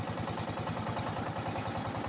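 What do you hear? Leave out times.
Motorboat engine running steadily under way, a loud unbroken drone with a rapid even pulse that holds a constant speed.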